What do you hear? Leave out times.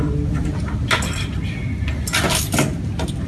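Rattling and clinking of a laptop and its cables being unplugged and gathered up.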